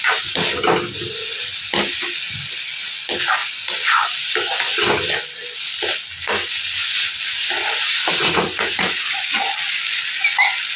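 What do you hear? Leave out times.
Fried elephant foot yam (ol) pieces sizzling in tomato masala in a kadhai, with a steel spatula scraping and knocking against the pan as the mix is stirred.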